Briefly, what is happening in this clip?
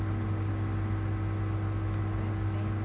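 Steady low electrical hum with a few fixed tones over even hiss, unchanging throughout; room and recording-chain noise with no distinct events.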